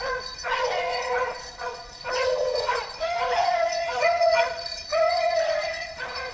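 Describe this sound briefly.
Rabbit hounds baying.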